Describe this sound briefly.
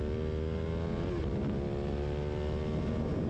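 KTM RC 390's single-cylinder engine breathing through an SC-Project aftermarket exhaust.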